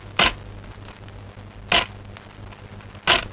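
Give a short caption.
Sharp mechanical clicks in a slow, even rhythm.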